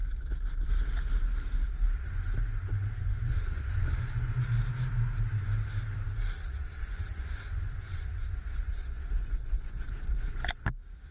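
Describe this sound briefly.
Wind buffeting an action camera's microphone while a snowboard slides and scrapes over packed snow on the descent, with a few sharp knocks and clicks from the board and the handheld selfie pole.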